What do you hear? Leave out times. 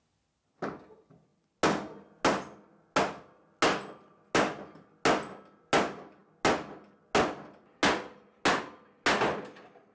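A hammer striking a wooden block set on top of a John Deere L118 riding mower's front steering spindle, driving the spindle down out of the axle. A few light taps come first.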